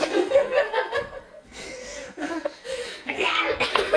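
People laughing hard in repeated, choppy bursts.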